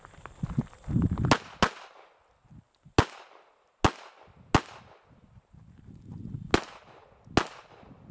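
A Tanfoglio Stock II 9mm pistol firing seven shots: a quick pair about one and a half seconds in, then single shots spaced roughly a second apart, each ringing out briefly.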